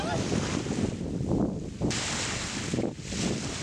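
Wind buffeting the camera microphone in a dense, low rumble, with a brief high-pitched shriek from a person right at the start.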